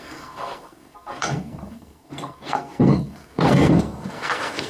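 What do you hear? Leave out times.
Clunks and scraping of metal as a Citroën Méhari engine is rocked and heaved loose from its chassis by hand, in several irregular bursts.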